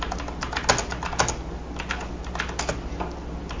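Typing on a computer keyboard: a quick, irregular run of key clicks, over a low steady hum.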